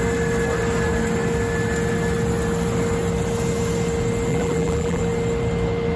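Industrial horizontal band saw running steadily while cutting metal under flood coolant: a constant machine drone with a steady whine.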